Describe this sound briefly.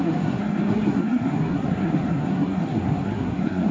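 Yanmar AW70V rice combine harvester's diesel engine running steadily under load while the machine cuts and threshes rice, with a dense mechanical clatter over the engine note.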